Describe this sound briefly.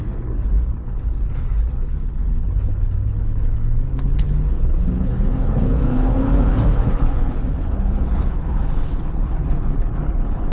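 Vehicle driving on the road: a steady low rumble of engine and tyres.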